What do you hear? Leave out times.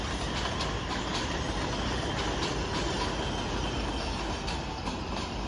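New York City subway (4) train, an R142-family car set, running through the station with a steady, loud rumble of steel wheels on the rails.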